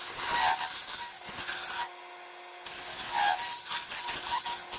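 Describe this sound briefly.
Wood lathe running with a steady hum while a turning tool cuts a spinning wood blank, a scraping hiss of shavings coming in spells.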